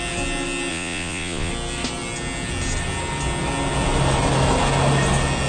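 Electric hair clippers buzzing steadily as they cut short hair at the back and sides of a head. About three seconds in, the buzz turns louder and rougher for a couple of seconds.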